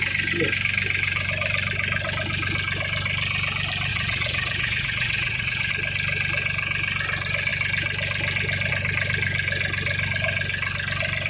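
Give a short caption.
Powertrac Euro 42 Plus tractor's diesel engine running steadily while pulling a potato planter.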